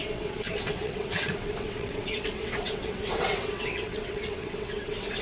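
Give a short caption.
Small metal clicks and scrapes of hands handling the sewing machine motor's bracket and fittings.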